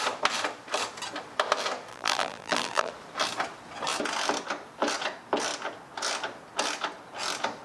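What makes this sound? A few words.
ratchet wrench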